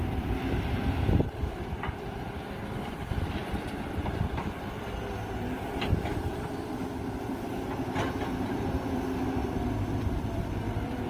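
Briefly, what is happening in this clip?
Caterpillar 312B hydraulic excavator's diesel engine running under working load, its pitch rising and falling as the hydraulics work the arm and bucket. Occasional sharp knocks and clanks.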